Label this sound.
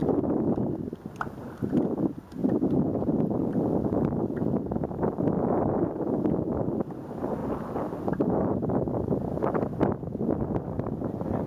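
wind noise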